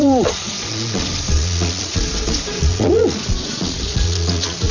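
Pork shoulder rack sizzling on a hot electric grill plate, a steady frying hiss. A drawn-out yell tails off in the first half-second, and a short rising-and-falling vocal sound comes about three seconds in.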